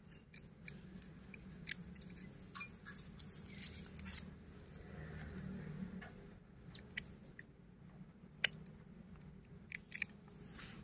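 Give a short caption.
Irregular small clicks and scrapes of a metal hobby knife cutting and prying at the aluminium wire and plastic tape binding a bonsai graft.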